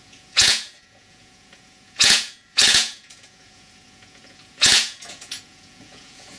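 3D-printed FGC-6FA open-bolt gas blowback airsoft gun, fitted with a metal-weighted medium cycle bolt, firing four times. Each is a sharp pop with the bolt slamming and a short ring-out. The shots come about half a second in, twice in quick succession a little past two seconds, and once near five seconds.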